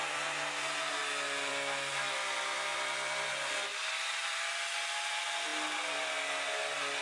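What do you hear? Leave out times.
Electric angle grinder with a cutting disc running continuously as it cuts into a drum, a steady motor whine with cutting hiss.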